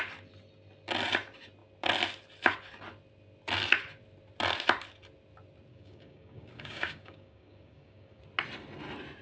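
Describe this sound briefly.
A kitchen knife cutting half an onion into chunks on a wooden cutting board.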